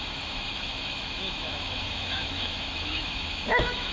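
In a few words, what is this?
dog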